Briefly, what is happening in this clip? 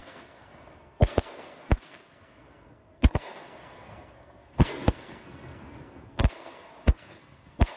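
Aerial fireworks going off: about twenty sharp bangs at irregular intervals, often in quick pairs. Between them comes the hiss and crackle of the bursting stars.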